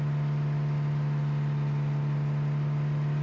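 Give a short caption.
Circular sawmill running with a loud, steady drone as its large blade saws a board from a poplar log.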